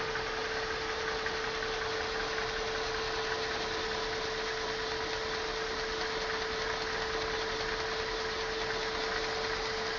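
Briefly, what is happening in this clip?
Household vacuum cleaner running with a steady whine, its suction driving a Lego Technic double-acting vacuum engine.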